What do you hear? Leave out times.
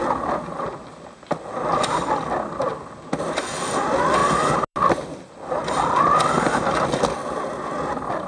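Small electric motor of a toy car whining, its pitch rising and falling over and over as it speeds up and slows down, with the wheels and gears rattling over a hard wooden floor. The sound cuts off abruptly several times.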